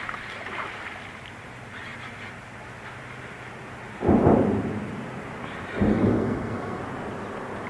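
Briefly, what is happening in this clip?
Water noise from a kayak during a bass fight.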